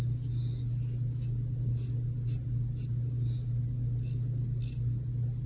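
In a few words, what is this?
safety razor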